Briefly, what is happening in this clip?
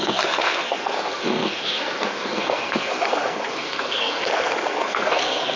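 Water lapping and splashing around a small paddled boat, with scattered light clicks and knocks.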